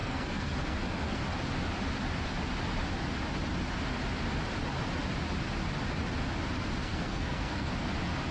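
Steady, loud rushing of water, an even roar with no breaks or changes.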